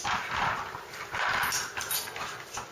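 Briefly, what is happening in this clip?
A dog nosing and pawing at a Nina Ottosson Dog Tornado plastic treat puzzle on a tile floor: irregular clacks and rattles of the plastic layers and bone piece, mixed with sniffing.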